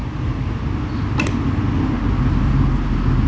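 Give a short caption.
Road traffic passing, a low rumble that swells and fades.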